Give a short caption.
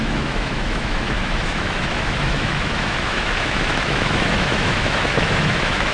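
Steady rain falling on a tent.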